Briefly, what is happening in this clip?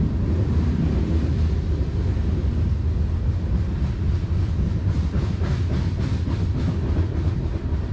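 Loaded coal hopper cars of a unit coal train rolling past below.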